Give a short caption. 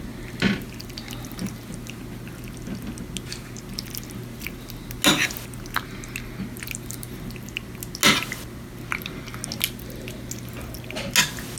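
Metal spoon and fork working through a stew in a ceramic baking dish: about a dozen sharp, irregularly spaced clinks of metal on the dish, with faint wet sounds of the stew between.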